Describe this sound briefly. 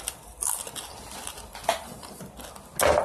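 Rolled chili corn chips (Dinamitas) being eaten from their crinkly snack bag: four short, sharp crunching and crinkling sounds.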